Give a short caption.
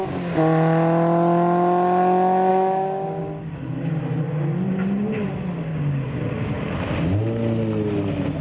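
Škoda 130L rally car's engine driven hard, its revs climbing through the gears, dropping back and pulling up again over and over.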